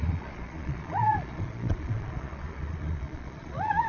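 Two short, high-pitched shouts from players far off across the field, one about a second in and one near the end, over a steady low outdoor rumble, with a single faint click in between.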